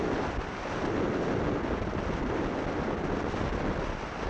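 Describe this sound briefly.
Wind buffeting the tiny microphone of a key-chain spy camera on a moving racing bicycle: a loud, steady rushing noise that wavers in strength.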